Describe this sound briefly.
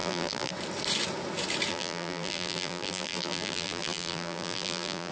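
Small claws of baby bearded dragons pattering and scratching on newspaper.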